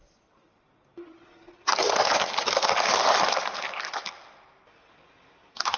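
Clear plastic food trays and their crunchy contents being crushed under a car tyre. A dense crackling crunch starts suddenly about one and a half seconds in, lasts about two and a half seconds and fades. Another sudden crunch comes near the end.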